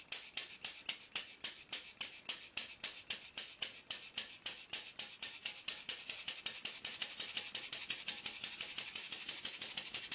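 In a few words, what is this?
model engine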